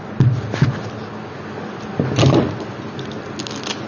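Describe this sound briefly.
Handling knocks and bumps as a phone camera is moved and set down on the shooting bench.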